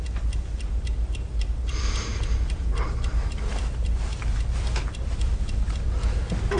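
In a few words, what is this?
clock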